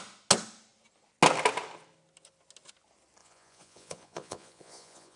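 Hand hammer striking metal on a snowmobile tunnel: three sharp blows in the first second and a half, the third ringing briefly, then a few faint taps and clicks.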